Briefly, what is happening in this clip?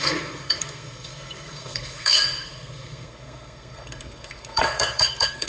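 Metal fork clinking against a glass bowl while beating raw eggs.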